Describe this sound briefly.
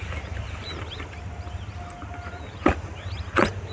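Small cardboard product box being handled and opened.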